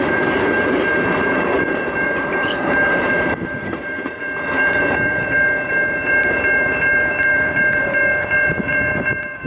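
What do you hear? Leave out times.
VIA Rail diesel-hauled passenger train approaching and passing close by, its noise building to a loud rush as the cars go past.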